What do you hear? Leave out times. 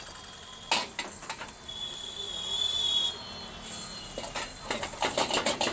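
Street traffic rumbling with several short vehicle horn toots.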